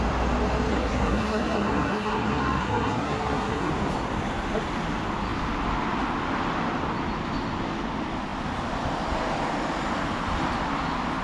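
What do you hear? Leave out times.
Road traffic on a busy street: cars and heavier vehicles such as buses or trucks passing.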